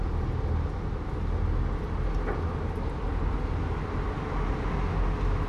Dekerta, Kraków, Poland - (755 UNI) Construction site closing in
Construction mentioned in (704 UNI) as distant, is now closing in. A huge machine that seems to act like a tremendous hammer is banging closer and closer to my window and it can't be much closer (I suppose).
Recorded with UNI mics of Tascam DR100 MK3.